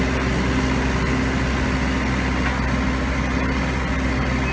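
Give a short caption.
Engine of a land-leveling earth-moving machine running steadily, a low hum with a few faint clicks.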